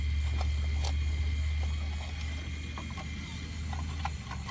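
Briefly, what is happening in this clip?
Radio-controlled scale Cat 349 excavator digging shale.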